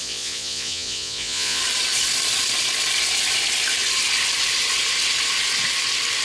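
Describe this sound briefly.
Hot oil sizzling in a pot, first around a few slices of ginger.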